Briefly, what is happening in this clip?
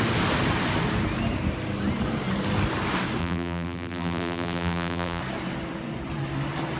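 Jet ski engines droning steadily over waves washing and wind buffeting the microphone.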